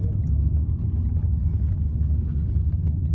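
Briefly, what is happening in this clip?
Low, steady rumble of a car driving, heard from inside the cabin.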